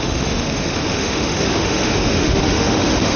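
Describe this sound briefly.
Ocean surf washing and breaking against the rocks of a jetty, with wind rumbling on the microphone.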